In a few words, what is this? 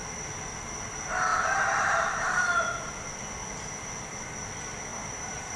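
rooster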